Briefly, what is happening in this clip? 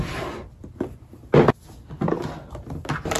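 Hands rummaging in a clear plastic embroidery floss storage box: sharp plastic clicks and knocks.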